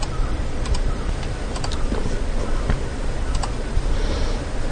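Scattered light clicks from a computer keyboard and mouse, a few at a time, over a steady low hum.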